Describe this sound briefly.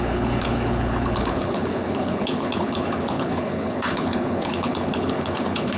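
Continuous typing on a low-profile white wireless computer keyboard: a steady patter of soft key clicks with an occasional louder keystroke. The typing is not so loud.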